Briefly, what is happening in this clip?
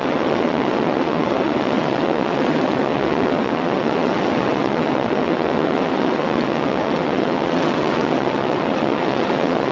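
Steady rushing of river water, as in the tailwater below a lock and dam, an even hiss-like rush with no breaks or changes.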